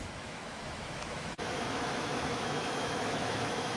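Steady rushing of water at a dissolved air flotation treatment basin, with a faint steady hum under it. An abrupt break about one and a half seconds in, after which the rushing comes back louder.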